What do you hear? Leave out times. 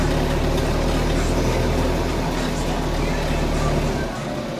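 Fendt 311 Vario tractor running, heard from inside the cab.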